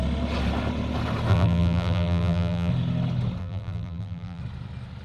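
Toyota Hilux engine running at a steady, unchanging note as the 4x4 crawls up a rocky step, louder through the middle, then dropping away about four seconds in.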